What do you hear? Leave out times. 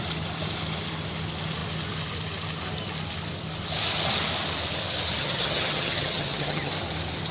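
Small sea waves lapping and washing over a flat rock shelf at the shoreline.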